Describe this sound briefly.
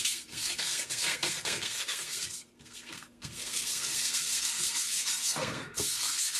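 Sandpaper, coarse 60 grit, rubbed by hand in rapid back-and-forth strokes over the painted metal base of a gumball machine, roughing up the glossy paint so new paint will stick.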